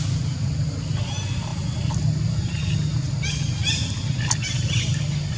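Short, high chirping animal calls, a few in quick succession about three and a half to five seconds in, over a steady low rumble.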